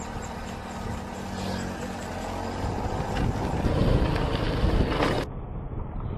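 Steady vehicle noise, like a car running or passing traffic. About five and a half seconds in it cuts to a duller, muffled noise.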